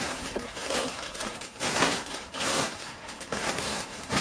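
Packaging rustling and crinkling as items are handled and pulled out of a cardboard shipping box, in several loud bursts, the loudest about two seconds in.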